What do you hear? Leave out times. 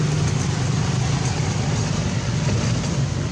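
Steady low hum of motor-vehicle engines, like road traffic, swelling and easing slowly in loudness.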